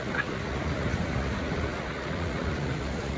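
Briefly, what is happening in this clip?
Steady rushing noise of a tall waterfall, with a gusty low rumble of wind buffeting the microphone.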